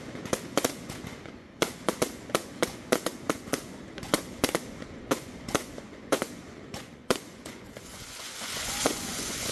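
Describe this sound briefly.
Aerial fireworks going off overhead.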